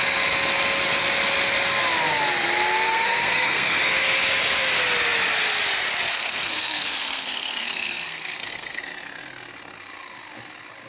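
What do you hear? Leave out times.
Biscuit joiner's motor switched on, running at full speed with a high whine.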